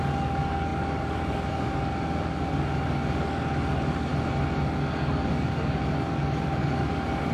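Fire engine's engine running steadily: a constant low drone with a thin steady whine above it.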